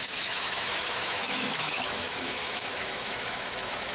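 Coconut milk being poured into a hot wok of frying pork, garlic, onion and ginger: a steady pouring hiss that swells just after it starts, then holds.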